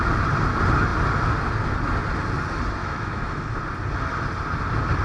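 Royal Enfield Bullet 350's single-cylinder engine running steadily at road speed, heard with a constant rush of wind on the helmet-mounted microphone.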